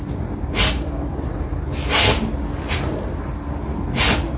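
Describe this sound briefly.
Whirlpool WFO3P33DLXUK dishwasher running mid-cycle: a steady low hum from inside the machine.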